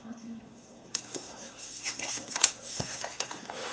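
Card stock being handled and pressed down on a table, with a Scotch ATG 700 adhesive tape gun run over the paper to lay double-sided tape. From about a second in there is irregular rustling with many sharp clicks.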